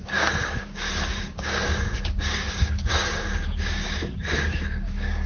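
A climber's heavy, rapid breathing close to the microphone, about two breaths a second: the laboured breathing of a steep mountain ascent.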